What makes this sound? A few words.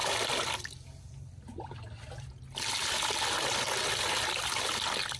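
water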